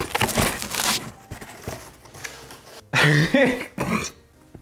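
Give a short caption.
A cardboard box being handled and set back down, with rustling and light knocks.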